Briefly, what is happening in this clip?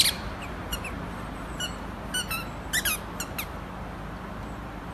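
Short, high-pitched squeaks in irregular clusters, a few at a time, over faint steady background noise.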